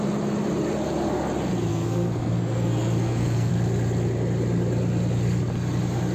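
A steady, loud engine-like drone that settles into a deeper, stronger hum about one and a half seconds in, going with a toy tracked excavator driving over dirt.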